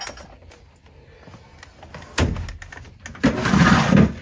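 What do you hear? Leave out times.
Handling noises.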